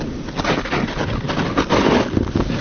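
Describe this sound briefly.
Wind buffeting the microphone, mixed with a snowboard's base and edges scraping and hissing over packed snow, surging and easing as the board turns.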